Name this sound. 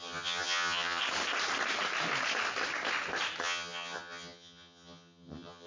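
audience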